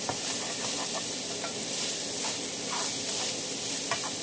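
Thin-sliced steak sizzling in a hot skillet while a spatula stirs and scrapes it, with scattered light knocks of the utensil against the pan and one louder knock near the end.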